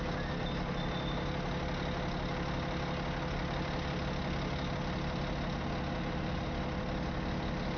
Praha-Vršovice railway station (Nádraží Praha-Vršovice) is a railway station located in Prague 4 at the edge of Vršovice and Nusle districts, The station is located on the main line from Praha hlavní nádraží to České Budějovice, and the local line to Dobříš and Čerčany via Vrané nad Vltavou. This is the area under the Bohdalec hill with locomotive depo and turntable.
Binaural recording
17 July 2013, 16:08